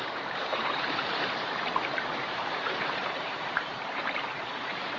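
Steady, gentle rush of shallow water, with faint trickles and drips through it.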